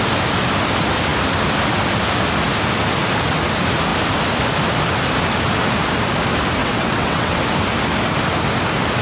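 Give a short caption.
Water of Shiraito Falls, a wide curtain of thin streams pouring over a rock face into a pool, rushing steadily. The rush grows slowly quieter.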